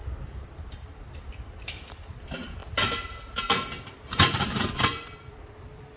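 Brass pressure cooker lid being unlocked and lifted off: metal clicks, then clanks and scraping of brass against brass with brief ringing tones, loudest about four seconds in.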